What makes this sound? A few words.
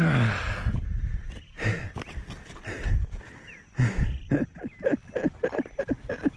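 fish landing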